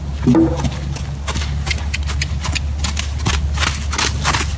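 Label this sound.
horse hooves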